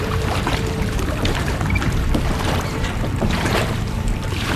Red Flynn Dr, Beacon, NY, USA - Hudson River at Beacon Sloop Club
Sounds of the Hudson River at Beacon Sloop Club. Zoom H6